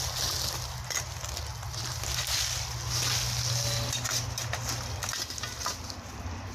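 Boots stepping on and tamping loose soil among dry leaves and twigs, a crunching rustle with several sharp snaps, over a low steady hum.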